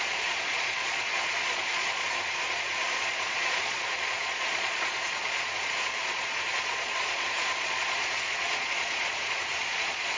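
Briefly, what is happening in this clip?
440 cubic inch small-block Chevrolet race engine running on an engine dynamometer, a loud, even, rapid mechanical chatter held at one steady speed with no revving.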